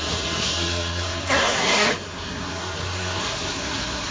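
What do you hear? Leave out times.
Heavy diesel trucks running past one after another, their engines steady and low.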